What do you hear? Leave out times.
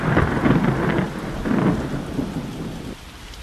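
Thunderstorm.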